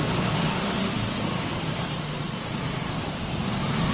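Steady outdoor street noise with a low rumble of road traffic.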